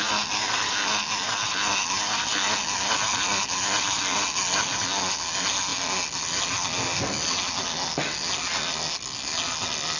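The walking mechanisms of two toy chickens whirring steadily: a continuous buzzing whir with fast, even ticking.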